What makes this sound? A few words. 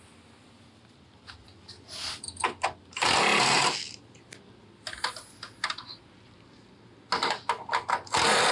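impact driver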